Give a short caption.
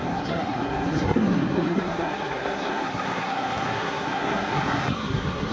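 Kubota M6040SU tractor's four-cylinder diesel engine running under load while its rotary tiller churns a flooded rice paddy.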